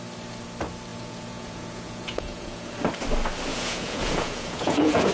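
Hand-handling noise: one sharp click about halfway through, then a run of knocks, taps and rustling that gets busier toward the end.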